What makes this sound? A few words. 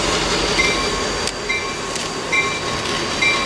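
locomotive bell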